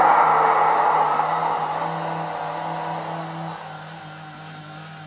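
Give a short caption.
H0 model diesel locomotive with a sound decoder.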